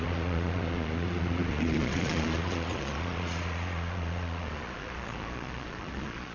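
Stadler GTW diesel multiple unit pulling away, its engine a steady low drone that fades and stops about five seconds in. There is a short louder rush about two seconds in.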